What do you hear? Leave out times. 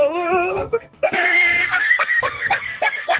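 Laughter: a wavering, pitched voice-like sound.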